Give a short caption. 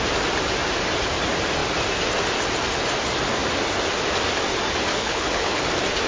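Steady rain, an even hiss with no separate drops standing out.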